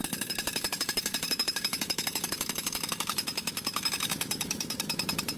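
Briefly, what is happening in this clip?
Pneumatic impact mole (moling machine) hammering through the soil under the concrete, driven by compressed air.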